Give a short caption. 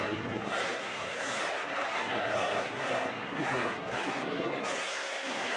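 Mega truck engine racing at full throttle on a dirt course: a loud, crackling roar.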